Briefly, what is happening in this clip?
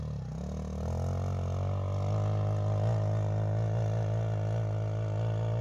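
Enduro dirt bike engine revving hard as it pulls away.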